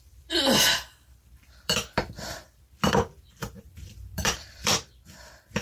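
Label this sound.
fork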